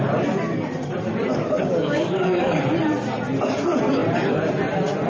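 Indistinct chatter of many people talking at once in a queue, with a brief knock about three and a half seconds in.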